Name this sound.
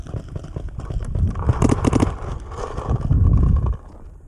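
paintball gun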